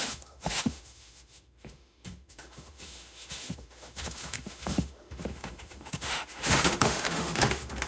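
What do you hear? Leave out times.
Packaging being handled in a foam-lined wooden crate: rustling and crinkling of plastic wrap and a loose plastic packing strap, with scattered knocks and thunks.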